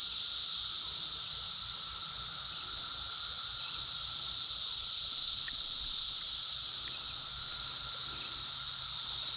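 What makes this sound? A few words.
insects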